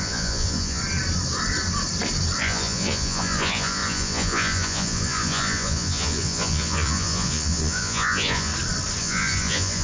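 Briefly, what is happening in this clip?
Outdoor ambience.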